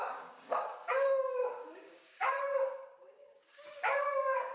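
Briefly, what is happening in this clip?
Dogs barking over and over in quick runs of several barks with short pauses, each bark dropping in pitch.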